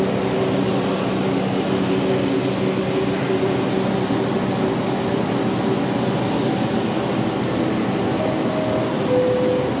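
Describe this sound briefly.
An R62 New York subway train standing at the platform: a steady mechanical hum with several held tones over a constant rushing noise.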